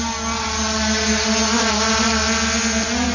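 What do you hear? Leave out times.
Quadcopter drone's propellers whining as it hovers and manoeuvres.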